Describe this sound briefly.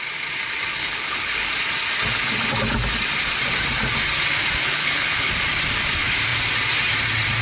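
The diesel engine of an International ProStar semi tractor idling steadily with its hood open.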